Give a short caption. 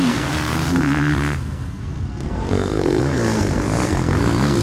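Motocross bikes' engines revving hard, the pitch rising and falling with throttle and gear changes as riders race past on a dirt track.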